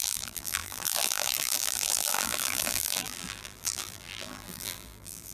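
Trading card pack wrapper being torn open by hand. Short crinkles come first, then the loudest stretch of tearing and crinkling from about half a second in to past the halfway mark, then fainter rustling as the cards come out.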